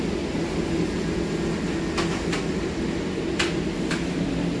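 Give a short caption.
Steady hum and whir of bakery machinery running.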